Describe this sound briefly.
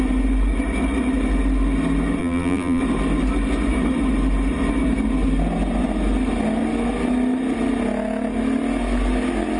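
Race truck engine at full racing speed, heard from inside the cab.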